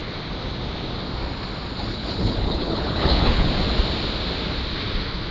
午沙港, Beigan Township - Small port
Small port, Small village, Sound of the waves